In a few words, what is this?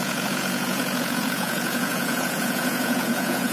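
tractor engine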